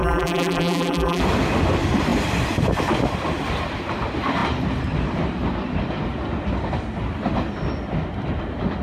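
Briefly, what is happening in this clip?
Hanshin 1000 series electric train pulling away from the platform.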